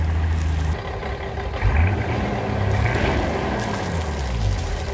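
Nissan LD28 marinized straight-six diesel running at idle during a test run on land. About a second in, the sound changes abruptly from a steady low hum to a rougher engine note with a wavering pitch, heard at the exhaust outlet at the stern.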